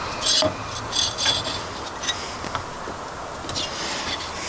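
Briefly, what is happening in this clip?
Small metallic clicks and light knocks of a cylinder barrel and piston being handled over the crankcase studs and connecting rod of a VW Beetle air-cooled engine.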